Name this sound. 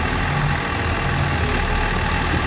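vehicle engine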